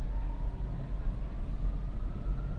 La Roqueta, Valencia, Valencia, España - Metro Valencia